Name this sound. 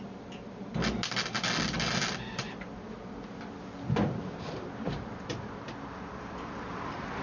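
welder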